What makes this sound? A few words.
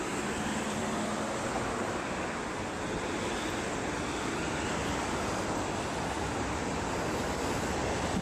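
traffic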